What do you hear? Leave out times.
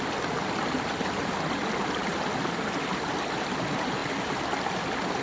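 Steady rush of running water, like a stream flowing, even and unbroken throughout, with no bird calls heard.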